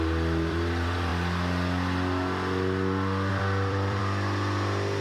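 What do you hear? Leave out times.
Volkswagen Jetta's engine at full throttle on a chassis dynamometer, its pitch climbing slowly and steadily through one long power run.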